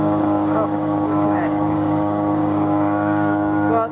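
Boat engine running steadily underway, a constant drone with a strong even hum.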